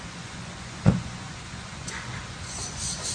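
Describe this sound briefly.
Ceiling-mounted retractable cord reel drawing up a power pendant outlet box, with short bursts of rattly, ratchet-like clicking from the reel and cord.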